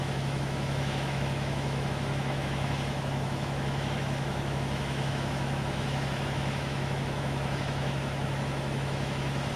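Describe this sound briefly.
Fire apparatus engine running steadily at constant speed while pumping water onto the burning yachts, a deep unchanging hum under a rushing hiss of water spray.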